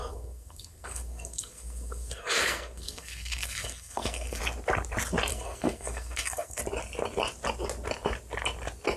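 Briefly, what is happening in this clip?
Close-miked eating.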